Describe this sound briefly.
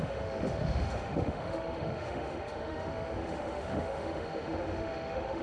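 Railway depot traverser (transfer table) running along its rails with a steady motor hum and a low rumble.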